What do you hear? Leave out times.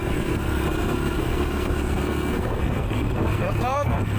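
Motorcycle engine running steadily as the bike rides along, with voices talking now and then.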